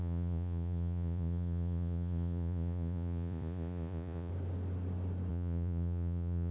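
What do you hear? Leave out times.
Dash 8 Q400 turboprop engines and propellers heard from inside the cabin beside the propeller, running steadily at climb power: a loud, deep, even drone with a higher hum above it that fades out and comes back a few times.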